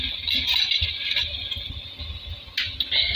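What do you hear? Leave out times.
Wood fire crackling under a clay cooking pot: scattered sharp pops and snaps over a steady hiss.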